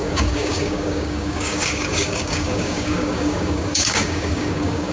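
A knife slicing through a soft rolled dough log and clicking against a granite countertop, with a quick cluster of sharp clicks about four seconds in and a few softer ticks before. A steady faint hum runs underneath.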